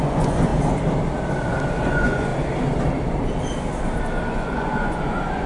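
TTC subway train pulling into the station: a steady loud rumble of wheels and motors on the track, with a thin high whine joining in about a second in.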